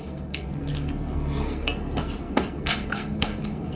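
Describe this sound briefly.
Wooden chopsticks clicking and scraping against a plate in short, irregular taps while picking up the last black bean noodles.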